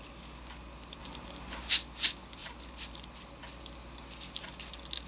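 Sesame seeds shaken from a glass shaker over a bowl: two quick rattling shakes about two seconds in, then a few lighter scattered ticks.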